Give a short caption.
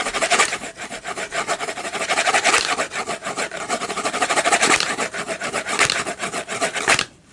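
Aboriginal clapping boomerangs played as percussion.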